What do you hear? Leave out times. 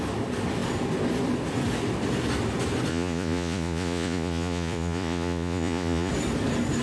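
LHB passenger coaches of a departing express rolling past, a steady noise of wheels on rail.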